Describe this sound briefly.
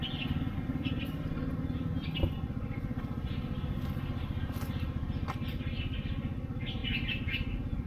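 Birds chirping.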